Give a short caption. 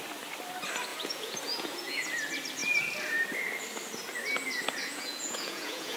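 Small songbirds chirping and trilling repeatedly, short rising and falling calls with quick high trills, over a steady outdoor background noise.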